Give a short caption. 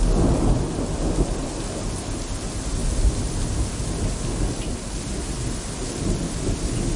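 Steady rain hissing, with thunder rumbling several times.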